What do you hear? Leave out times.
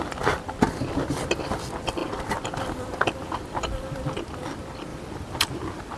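Close-miked chewing and eating sounds: a man eating rice by hand, with irregular short wet mouth clicks and crunches as he chews.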